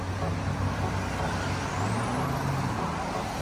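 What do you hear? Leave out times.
Steady road traffic noise with the low rumble of a heavy vehicle's engine.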